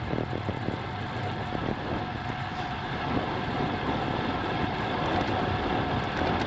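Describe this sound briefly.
Rushing wind on the microphone and road-bike tyres humming on asphalt during a fast downhill, growing steadily louder as the speed builds.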